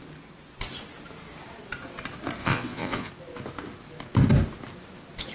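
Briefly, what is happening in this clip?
Scattered light clicks and knocks of wooden frame sections and plastic corner wedges being handled and pressed into the corner grooves.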